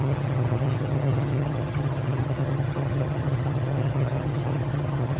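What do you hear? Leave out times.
Steady low mechanical hum with an even hiss over it, like an appliance or fan running.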